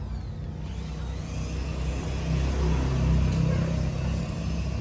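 A motor vehicle engine running with a low rumble, growing louder about three seconds in and easing off near the end.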